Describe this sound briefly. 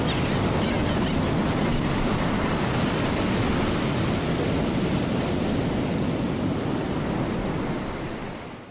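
Sea surf washing onto a beach in a steady rush.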